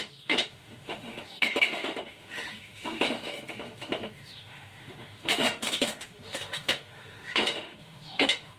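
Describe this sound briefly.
Metal spatula scraping and clinking against a frying pan as fried raw-banana slices are stirred and turned, in quick, irregular strokes throughout.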